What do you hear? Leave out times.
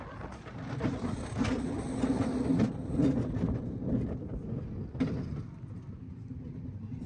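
Roller coaster car running along its steel track, a rumbling rattle with a few sharp clacks.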